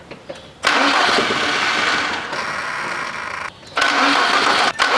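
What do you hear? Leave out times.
After a quiet start with faint handling noises.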